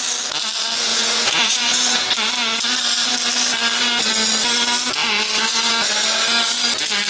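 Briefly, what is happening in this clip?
MIG welding arc laying weld on steel flange-to-pipe joints: a steady buzzing hum with fine crackling throughout.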